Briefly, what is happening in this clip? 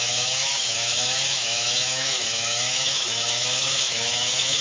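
A Stihl 070 two-stroke chainsaw running steadily under load as it cuts through palm wood.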